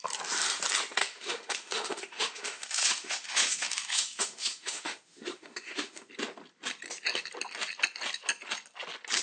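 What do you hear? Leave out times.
A person chewing crunchy food close to the microphone.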